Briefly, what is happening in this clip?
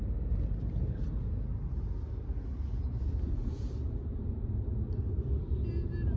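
Road noise inside a moving car's cabin: a steady low rumble of tyres and engine.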